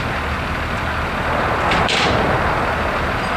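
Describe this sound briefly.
A steel freight car body being broken up.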